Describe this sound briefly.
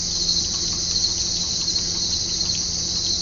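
Crickets chirping in a steady, fast, high-pitched night chorus.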